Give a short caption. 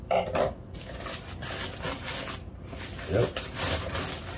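A plastic mailer bag being torn and crinkled open by hand, in a series of sharp tearing bursts and longer rustles, as a small cardboard box is worked out of it.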